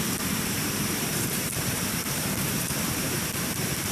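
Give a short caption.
Small wood campfire of dry twigs crackling.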